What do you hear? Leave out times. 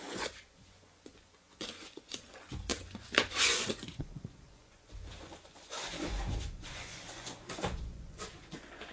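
Cardboard shipping case being cut open and its shrink-wrapped boxes taken out and set down: irregular scrapes, rustles, clicks and a few dull thumps.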